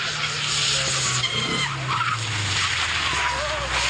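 Rally car engine running hard with tyres squealing and skidding on tarmac through a corner.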